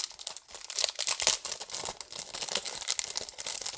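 Small clear plastic packaging bag crinkling continuously as fingers work it open to get the item out.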